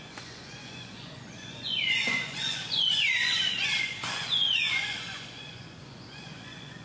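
Three high animal calls in quick succession around the middle, each sliding down in pitch, over faint steady chirping in the background.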